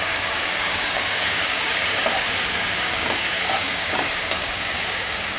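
Onions and freshly added sliced mushrooms sizzling in hot oil in a pan while being stirred with a wooden spatula: a steady hiss with faint scrapes of the spatula, cutting off suddenly near the end.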